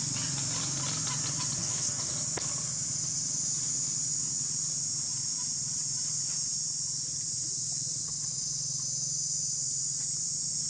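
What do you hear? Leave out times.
Loud, steady, high-pitched chorus of insects, with a low steady hum beneath and a few faint clicks.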